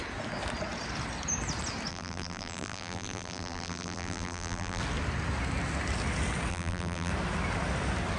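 City street ambience heard while walking: footsteps and a low traffic rumble that grows louder about halfway through.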